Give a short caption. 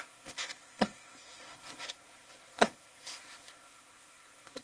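Paper stickers and a sticker sheet being handled, faint.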